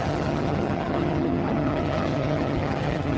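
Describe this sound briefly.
Two diesel-electric locomotives, T357 and P22, running under power as they pull a passenger train out.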